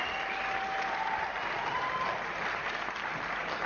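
Seated audience applauding steadily.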